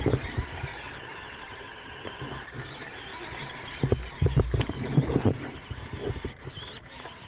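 FMS Atlas 6x6 1/18-scale RC crawler driving through a shallow rocky stream: the whine of its stock electric motor and drivetrain over flowing water. Bursts of low thumping and splashing come right at the start and again about halfway through.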